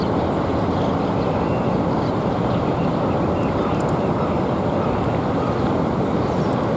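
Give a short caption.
Steady low rushing outdoor ambience by a river.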